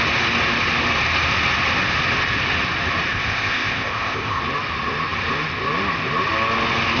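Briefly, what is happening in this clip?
Kawasaki SX-R 800 stand-up jet ski's two-stroke twin, breathing through a TBM dry-pipe exhaust, running hard and repeatedly revving up and easing off, with the rush of water spray and wind over it.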